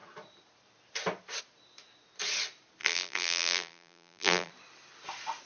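Cordless drill-driver run in short bursts, fastening a plywood panel from underneath, with one longer run about three seconds in.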